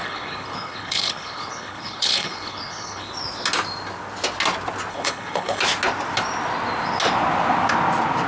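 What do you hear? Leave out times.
Ratchet spanner clicking in short, irregular runs as the bolts holding the air-intake ducting inside a Mitsubishi Delica L400's wing are worked loose; one nut is turning on the back with its bolt.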